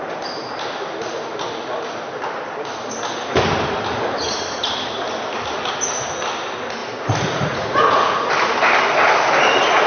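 Table tennis balls clicking on tables and bats in a hall, many short sharp pings at an uneven pace. The clicks grow louder and busier near the end.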